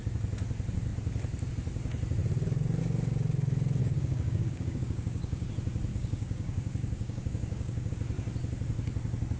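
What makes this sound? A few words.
motorcycle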